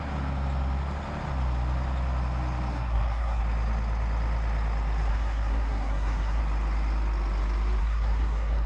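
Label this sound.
vehicle engine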